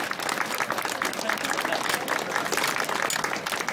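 An outdoor audience applauding, a dense patter of many people clapping.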